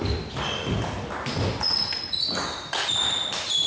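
Table tennis rally: the ball clicking off bats and table in quick succession, with players' shoes squeaking briefly on the wooden floor several times.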